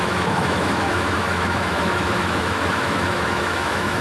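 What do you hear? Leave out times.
JR West 201 series electric commuter train running, a steady rumble and hum with a few sharp clacks as the wheels cross rail joints.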